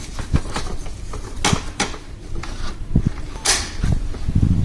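Hard plastic clicks and knocks as a replacement feed roller is handled and fitted onto its shaft in an OKI B6200 laser printer's paper feed. There are a few sharp clicks, the loudest about three and a half seconds in, with smaller ticks between them and a low rustle of handling near the end.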